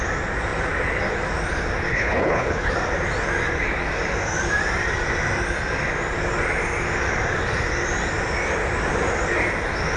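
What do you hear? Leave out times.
Several electric RC racing cars of the 17.5-turn brushless class running laps: a continuous high motor whine with repeated rising whines as cars accelerate out of corners, and a few short clicks.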